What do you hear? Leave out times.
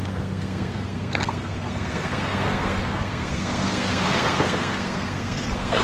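Small waves washing up onto a sand beach in repeated surges, with wind buffeting the microphone. A steady low hum runs underneath.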